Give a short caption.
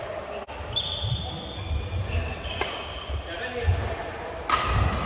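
Badminton rally: sharp cracks of rackets striking the shuttlecock at irregular intervals, with dull thuds of players' feet on the court, echoing in a large hall.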